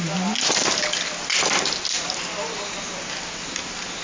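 A kitchen knife cutting into a cane fishing rod, a bamboo-like caniço: a couple of short cutting strokes, then a sharp crack about one and a half seconds in as the cane splits.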